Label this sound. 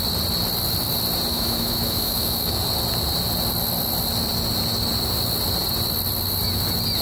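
insects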